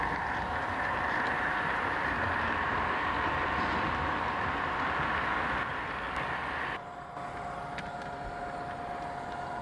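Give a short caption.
O-gauge model train running along the track: a steady rolling, mechanical running noise with a steady hum.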